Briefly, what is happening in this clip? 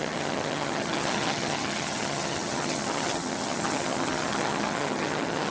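Atlantic surf breaking close by and whitewater rushing through the shallows.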